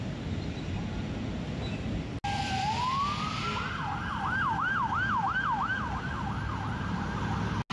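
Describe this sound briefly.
UK emergency vehicle sirens in quick succession over city traffic.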